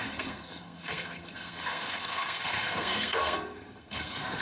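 Metal loaf pans being slid and scraped across a wire oven rack, with a sharp metal clank about three seconds in.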